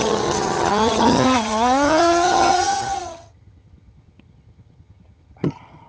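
String trimmer running hard, its pitch dipping and rising as the line cuts through long grass; it cuts off abruptly a little past halfway. A single sharp knock follows near the end.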